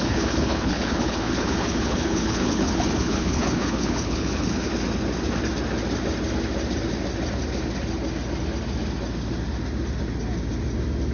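Tractor-driven maize thresher running steadily, the Massey Ferguson tractor's engine droning under the steady noise of the threshing drum as it shells cobs.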